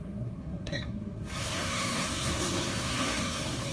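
Small toy quadcopter drone: a short beep just before a second in, then its motors and propellers spin up at about a second and a half into a steady high whirring hiss.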